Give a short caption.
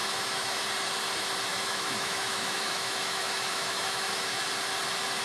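Vacuum source of a CNC vacuum hold-down table running, a steady rushing air noise with a constant hum, holding the shirt flat on the table.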